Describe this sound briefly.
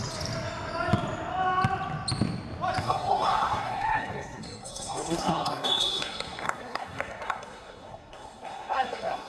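Basketball bouncing on the gym floor during play, with players' voices calling out across a large, echoing sports hall.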